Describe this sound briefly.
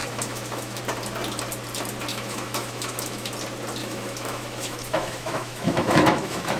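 Open steel steamer of cooked crab: a steady low hum under a hiss and light crackle of escaping steam and dripping condensation, with a few light knocks.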